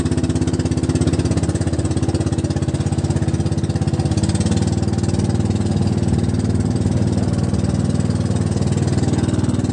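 A small engine running steadily with a fast, even chugging.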